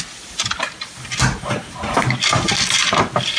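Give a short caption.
A few light, irregular clicks and taps of wood on wood: a wooden chess piece and fingers against a wooden chessboard.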